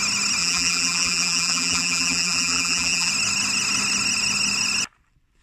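Metal lathe turning down a steel socket tool, with a steady high-pitched squeal from the cut over the low hum of the machine. It cuts off suddenly about four and a half seconds in.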